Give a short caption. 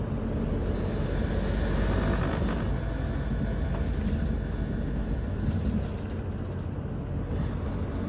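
Route bus's diesel engine and cabin noise heard from inside the bus.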